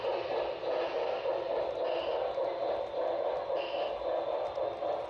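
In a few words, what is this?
model train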